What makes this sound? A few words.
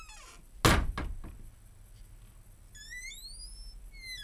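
door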